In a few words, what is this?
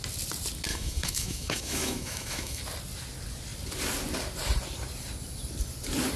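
dough handling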